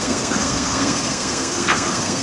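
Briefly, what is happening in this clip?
A steady, high-pitched insect chorus.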